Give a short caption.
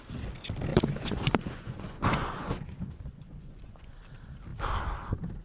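Rustling and crunching of dry leaves and brush with scattered sharp clicks and knocks, in several irregular louder bursts, as someone moves and works through undergrowth.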